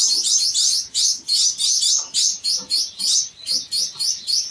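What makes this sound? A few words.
finch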